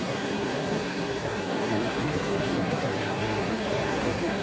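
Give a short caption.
Freight train cars rolling past at close range: a steady, loud noise of steel wheels running on the rails, with the rattle of boxcars and tank cars.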